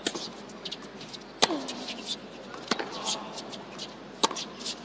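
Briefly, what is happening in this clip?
Tennis rally on an indoor hard court.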